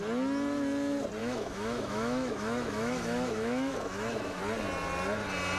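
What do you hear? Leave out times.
Snowmobile engine being throttled through deep powder: the revs swoop up and drop back again and again, with a couple of stretches held at steady high revs.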